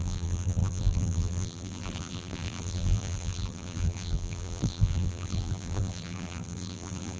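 Low wind rumble on the microphone, with a faint high chirp repeating about twice a second.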